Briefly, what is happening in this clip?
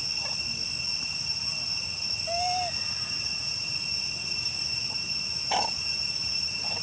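Steady high insect drone.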